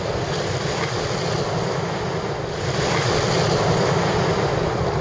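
Breaking surf rushing and hissing around sea kayaks, with wind buffeting the microphone; the wash swells a little louder about three seconds in.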